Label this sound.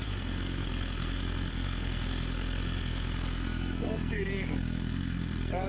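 motorcycle engine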